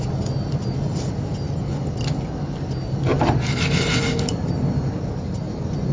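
Whole spices (coriander, fennel, fenugreek, black peppercorns and dried red chillies) being dry-roasted in a non-stick pan, rattling and scraping as they are turned over, with scattered small ticks and a busier patch of scraping a little past halfway.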